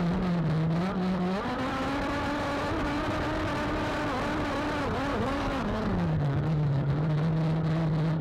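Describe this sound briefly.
Gas RC boat's two-stroke engine with a tuned pipe running loud at high revs, its pitch rising and falling with the throttle, over the rush of water spray.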